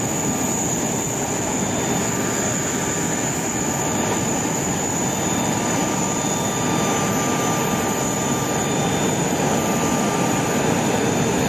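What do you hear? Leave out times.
Airbus A380-800 under tow with its main engines shut down: a steady high turbine whine over a rushing noise, growing slowly louder as the aircraft passes close by.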